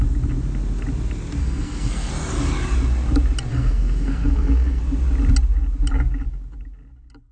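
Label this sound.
motorcycle engine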